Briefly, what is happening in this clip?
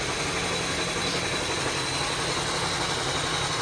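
Water pump engine running steadily at a constant speed, feeding the hose that fills the fish holding pool.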